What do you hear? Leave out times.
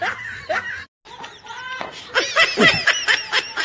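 A person laughing in short, quick repeated bursts.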